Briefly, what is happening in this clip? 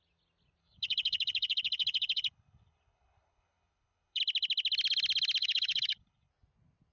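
European greenfinch singing loudly.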